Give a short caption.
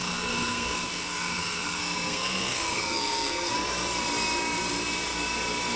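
FX017C mini RC helicopter in flight: a steady high whine from its small electric main and tail motors and rotors. The pitch wavers and dips several times as the throttle changes.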